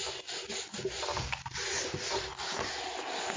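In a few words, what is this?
rubbing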